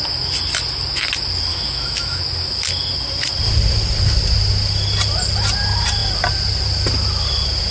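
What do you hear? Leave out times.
Steady high-pitched insect drone.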